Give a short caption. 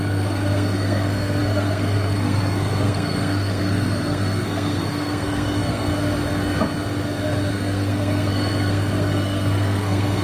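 Haas Mini Mill CNC vertical machining center running with a steady electric hum and whine.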